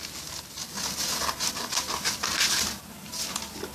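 Scissors snipping through newspaper, with paper rustling between a few sharp cuts, the loudest about two to three seconds in.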